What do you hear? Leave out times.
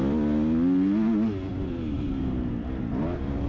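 Motocross bike engine being ridden hard on a dirt track, revving up and dropping back again and again as the rider accelerates, shifts and eases off for the turns.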